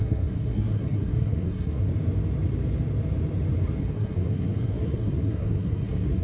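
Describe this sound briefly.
Steady low rumble of a Boeing 777-200 airliner's cabin, the engines and airflow running evenly.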